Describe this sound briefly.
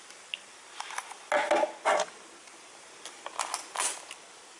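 Small plastic clicks and knocks from handling blood glucose testing supplies, a test strip vial and meter.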